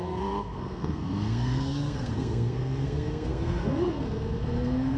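Sport motorcycle engine revving as it is ridden, its pitch dropping and climbing several times, with a quick sharp throttle blip about four seconds in.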